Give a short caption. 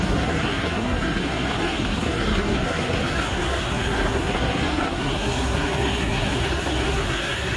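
RA class diesel locomotive hauling a goods train past, its engine giving a steady low rumble.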